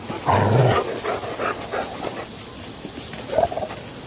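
Dogs interacting at close quarters, with short, soft dog vocal sounds: one about half a second in and a shorter one near the end.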